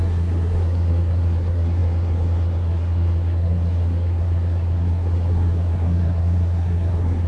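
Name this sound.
boat engine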